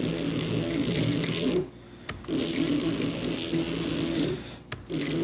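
Stepper motor driven by a CNC Shield V4 board, buzzing in three runs of about two seconds with short pauses between, as the X axis is jogged. It is not turning properly, which the owner puts down to the feed rate being set too fast.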